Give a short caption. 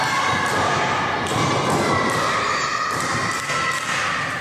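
A run of thumps and slaps from wrestlers trading blows and grappling in a wrestling ring, with crowd voices in a reverberant gymnasium behind them.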